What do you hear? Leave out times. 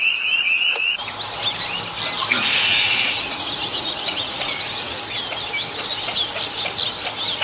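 Male American goldfinch singing.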